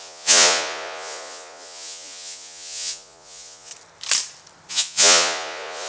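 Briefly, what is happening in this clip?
AR-15-style semi-automatic rifle fired outdoors.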